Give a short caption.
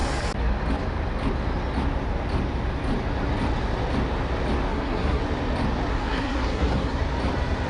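A pulling truck's engine running hard under load as it drags the sled, its low pitch shifting in steps.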